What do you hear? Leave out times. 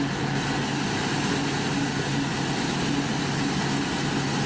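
Steady mechanical hum with a low, even two-note drone that does not change throughout.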